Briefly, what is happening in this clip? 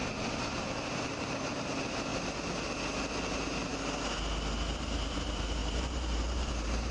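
Class 43 HST power car's diesel engine running hard as the train pulls away, with a steady high whine over a low drone.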